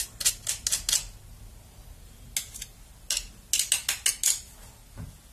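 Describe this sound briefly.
Metal kitchen tools, a knife and a garlic press, clicking and tapping against a ceramic plate while garlic is pressed and worked into chopped parsley.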